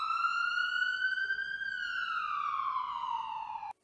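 A single siren wail that rises in pitch for about two seconds, then falls slowly and cuts off abruptly near the end.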